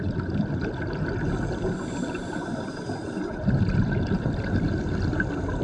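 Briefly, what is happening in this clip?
Scuba diver breathing through a regulator underwater.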